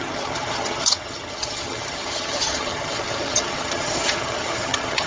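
Small screwdriver prying the receiver capsule off a cordless phone handset's circuit board: one sharp plastic snap about a second in as it pops loose, then a few light clicks of handling. A steady low hum runs underneath.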